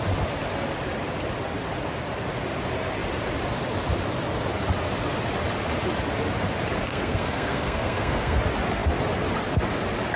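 Johnston Creek's rapids rushing over rocks in a steady, even wash of water noise. A few short thumps come near the end, the loudest about nine and a half seconds in.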